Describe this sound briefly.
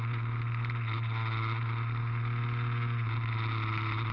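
Two-stroke engine of a Lambretta cut-down scooter with an RB20 kit, heard from on board at speed.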